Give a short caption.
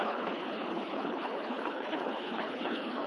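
East Coast InterCity 125 (HST) train passing: its Mark 3 coaches rolling by with a steady rumble of wheels on rail and frequent clicks as the wheels cross rail joints and points.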